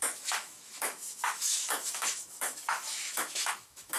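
Table tennis rally: a plastic ping pong ball clicking off the paddles and the table top in quick alternation, about a dozen sharp clicks.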